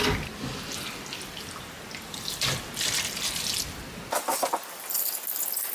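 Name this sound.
knife chopping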